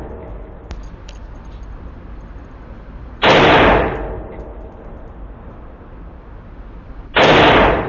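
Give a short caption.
Great Lakes Firearms GL-15 .223 Wylde AR pistol, with a 7.5-inch barrel and muzzle brake, fired semi-automatically in an indoor range: eleven single shots.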